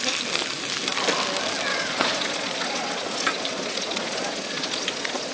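Diced potatoes frying in a pan on a portable gas-cylinder camping stove: a faint, steady sizzle with small scattered crackles.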